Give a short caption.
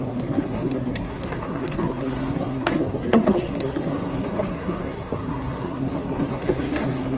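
Boat engine running at a steady hum.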